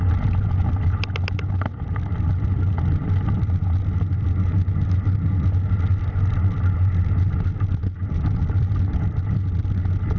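Mountain bike riding a snowy, muddy trail, heard through an action camera's microphone: a loud, steady low rumble of wind buffeting and tyre noise, with a quick run of four or five clicks about a second in.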